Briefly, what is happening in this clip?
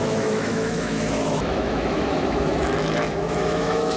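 Super Late Model stock cars' V8 engines racing past at speed, loud and continuous. The engine pitch sweeps down each time a car goes by, with several pass-bys overlapping.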